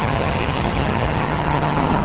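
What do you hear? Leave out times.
An emergency vehicle's siren wailing.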